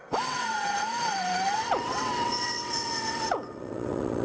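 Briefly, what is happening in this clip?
Handheld die grinder with a coarse burr cutting into an aluminum carburetor hat: a high whine that sags in pitch as the burr bites and recovers as it eases off.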